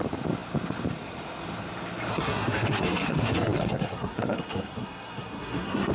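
Wind buffeting the microphone in irregular, gusty surges.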